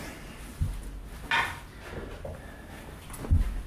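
Handling noises: a few scattered knocks and clicks, with a low thump about a second in and another cluster of knocks near the end.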